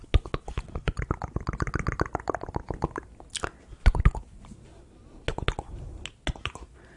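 Wet mouth sounds right at the microphone: quick lip and tongue clicks and pops, coming in a dense rapid run about one and a half seconds in, a louder cluster past the middle, and scattered single clicks toward the end.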